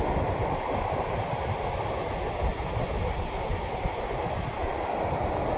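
Steady low roar of turbulent water rushing through river rapids, heard from a small boat close by.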